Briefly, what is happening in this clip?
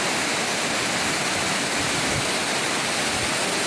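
Cascata delle Marmore, a tall tiered waterfall, pouring: a steady, even rush of falling water.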